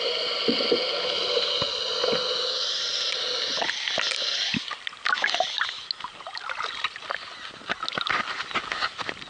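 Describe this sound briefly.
Underwater sound through a submerged camera.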